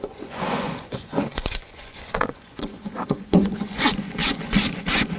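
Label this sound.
ratchet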